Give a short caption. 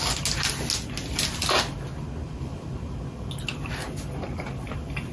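Plastic building bricks being handled and pressed together, giving scattered sharp clicks.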